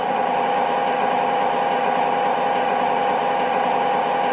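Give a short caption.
Diesel locomotive engine sound played through the small speaker of an MTH RailKing O gauge SD45 model, running steadily at one throttle setting.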